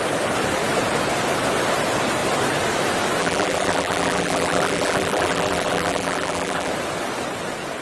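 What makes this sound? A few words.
noise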